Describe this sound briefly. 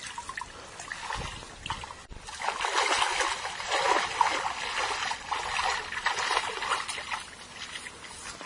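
Water splashing and trickling as a mosquito net is dragged through a shallow, muddy pond by people wading in it. Scattered splashes come first.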